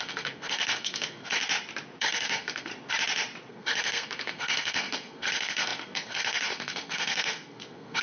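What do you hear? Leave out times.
Electric airsoft gun, a Matrix RDW PDW, firing over twenty short full-auto bursts in a row, each a rapid clatter of shots.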